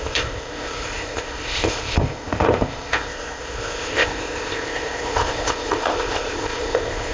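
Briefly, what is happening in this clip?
A few scattered clanks and knocks.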